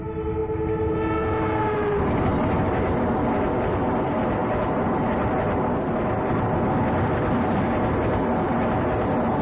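CC203 diesel-electric locomotive sounding its horn, a chord held for about two seconds whose pitch drops as the locomotive passes, then the locomotive and its passenger coaches rolling by with a steady rumble and clatter of wheels on rail.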